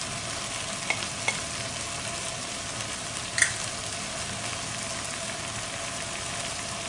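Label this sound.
frying food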